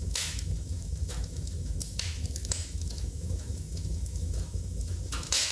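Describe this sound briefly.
Wood fire burning in a wood-burning stove, crackling steadily with sharp pops and snaps, several of them louder than the rest.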